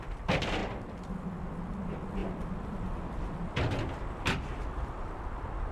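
HP Velotechnik Scorpion fs20 recumbent trike rolling over the bumpy floating walkway: a steady low rumble, with sharp knocks about half a second in and twice around four seconds in as the wheels strike joints and plates in the deck.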